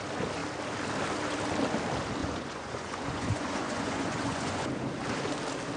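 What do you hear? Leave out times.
Shallow stream water rushing over rocks.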